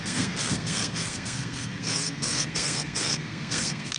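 Rust-Oleum Glow in the Dark MAX 2x aerosol spray paint can hissing as the nozzle is pressed, in a run of short sprays with brief breaks.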